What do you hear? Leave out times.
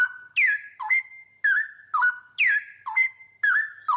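Straw-headed bulbul (cucak rowo) singing.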